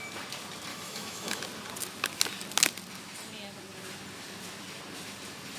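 Supermarket background: a steady low hum with faint distant voices, and a few sharp clicks about one and a half to two and a half seconds in.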